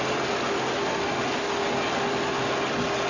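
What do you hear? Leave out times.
Diesel-driven stump shredder running steadily under load as it works a hopper full of tree stumps, a continuous heavy mechanical noise with a low hum.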